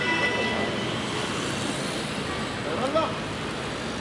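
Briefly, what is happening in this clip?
Busy city street traffic.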